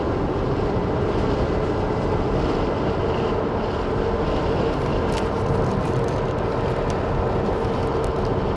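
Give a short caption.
Car engine and road noise heard from inside the moving car.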